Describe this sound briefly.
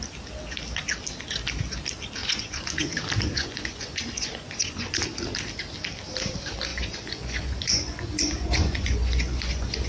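A cat chewing and licking soft food off a plate: quiet, rapid wet smacks and clicks of its mouth and tongue, close to the microphone.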